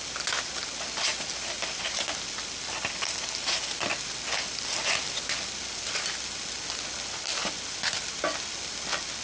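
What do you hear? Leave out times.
Thin wooden skewers clicking and scraping against the nonstick plate of a Nichinen takoyaki maker as cooked takoyaki balls are lifted out one by one.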